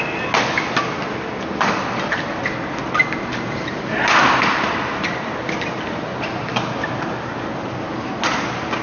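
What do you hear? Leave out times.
Badminton rally: racket strings striking a shuttlecock in sharp cracks at irregular intervals.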